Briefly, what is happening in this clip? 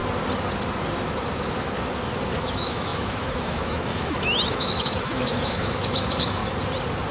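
Honeybees buzzing at a hive entrance as foragers fly in and out.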